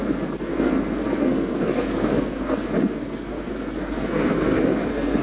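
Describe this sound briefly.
Car engines running and passing traffic, a steady rumble with a few sharp clicks.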